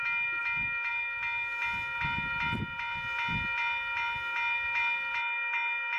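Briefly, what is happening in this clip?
Railroad crossing bell ringing without a break, rapid even strokes on a steady metallic tone, over a low gusty rumble of wind on the microphone.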